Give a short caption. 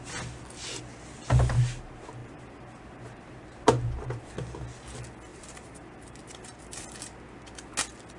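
Aluminium briefcase-style box of Panini Flawless basketball cards being handled and unlatched: a few scattered sharp clicks and knocks from its metal latches and shell.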